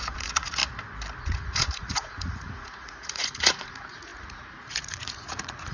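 Small clear plastic bag crinkling and crackling as fingers handle it, in many sharp little crackles with a few louder clicks.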